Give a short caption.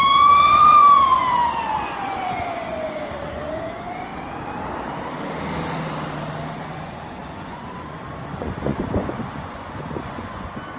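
Unmarked police car's siren on an emergency run. It comes in with a fast yelp.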